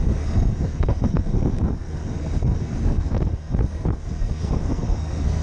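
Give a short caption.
Wind buffeting the camera microphone in irregular gusts while riding a Honda Gold Wing motorcycle, over the low, steady hum of the bike's engine and tyres.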